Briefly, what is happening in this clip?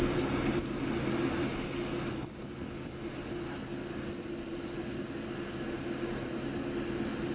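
Boeing 787 Dreamliner's General Electric GEnx turbofans running at taxi idle as the jet rolls past: a steady jet whine and rumble, with two sustained tones.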